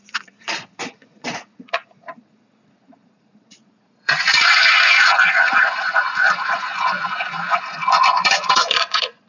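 Small tabletop roulette wheel spun: starting about four seconds in, the ball runs round the track with a continuous rattle for about five seconds, then clacks sharply among the pockets before settling. A few light clicks come earlier.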